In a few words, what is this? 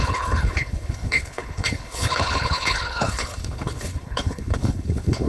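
goat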